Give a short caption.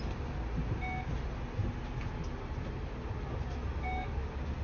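Bus engine running, heard inside the bus's passenger cabin as a steady low drone.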